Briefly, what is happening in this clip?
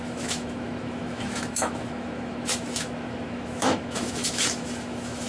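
Thin foam packing sheet being unwrapped from a foam model-airplane part, rustling with scattered short crackles.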